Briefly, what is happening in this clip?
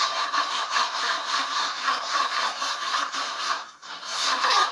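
Hand sanding on an old wooden fireplace mantel to strip its finish.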